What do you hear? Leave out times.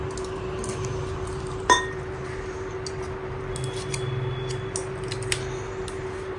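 A foil tablet packet being torn and peeled open by hand, giving faint crinkling and scattered small clicks.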